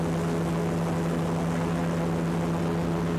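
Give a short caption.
Airboat's engine and air propeller running at speed.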